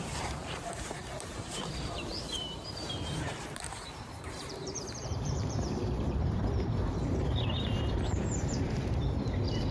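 Wild birds chirping now and then over a low wind rumble, the wind growing stronger about halfway through.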